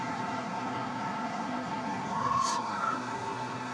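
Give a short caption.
Blue diode laser engraver running an engraving job: a steady mix of whining tones from its gantry stepper motors and the laser head's cooling fan.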